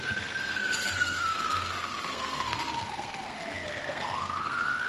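Emergency vehicle siren wailing: one long tone that slowly falls, then sweeps quickly back up about four seconds in. Underneath runs a steady background hiss.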